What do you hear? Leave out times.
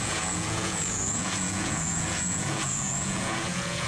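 Electric RC helicopter (Beam E4 with a Scorpion brushless motor) flying 3D aerobatics: the motor's whine and the rotor blades' whoosh rise and fall in pitch with each manoeuvre.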